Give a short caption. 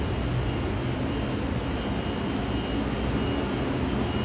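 Steady drone of a ship's engine-room machinery running: a deep, even hum with a thin steady whine above it.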